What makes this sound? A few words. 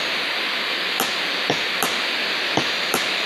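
computer mouse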